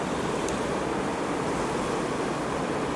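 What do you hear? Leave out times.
Fast river rapids rushing steadily.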